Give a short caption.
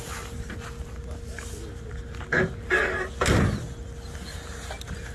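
Wind rumbling on the microphone.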